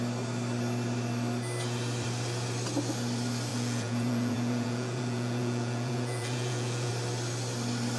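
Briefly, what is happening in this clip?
Taig CNC mill running a cut in foam: the spindle motor hums steadily while the stepper-driven table moves the block back and forth.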